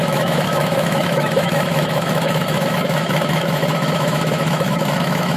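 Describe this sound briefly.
UMS seven-cylinder 160cc four-stroke model radial engine running at a steady speed with its propeller turning, on its first run. The pitch holds steady throughout, with no revving up or down.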